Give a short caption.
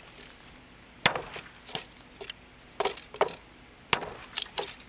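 Brightleaf chopper knife with a thin 0.013-inch edge chopping small-diameter dry hardwood on a wooden block.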